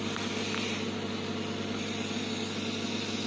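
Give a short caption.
Hot-air rework gun blowing steadily.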